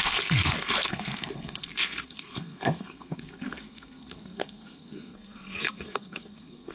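A person tasting food and chewing: a short noisy rush in about the first second, then scattered soft clicks and mouth sounds.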